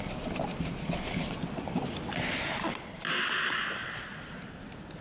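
Small clicks and taps of a hand screwdriver and screws against a plastic e-bike battery housing as the LED panel's screws are driven back in. A brief rustle about three and a half seconds in fades away.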